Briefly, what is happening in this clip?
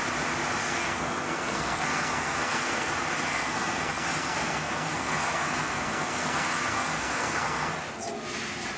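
Taconite pouring from a loadout chute into moving railroad ore cars: a loud, steady rush of falling material mixed with rail-car and machinery noise.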